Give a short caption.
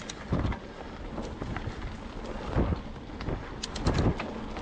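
Mountain bike ridden over a rough dirt track: tyre noise with many sharp knocks and rattles from the bike over bumps.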